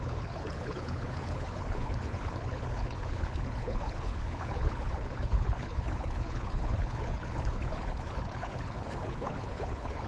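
Steady rush of a small creek running over shallow riffles, with a low rumble underneath.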